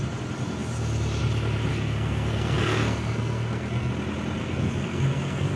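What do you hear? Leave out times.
Tata Sumo jeep's engine running with a steady low hum, heard from inside the cabin.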